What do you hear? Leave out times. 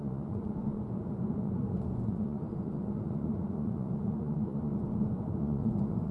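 Steady road and engine noise heard inside the cabin of a moving car, a low hum with tyre rumble, broken by a few faint clicks.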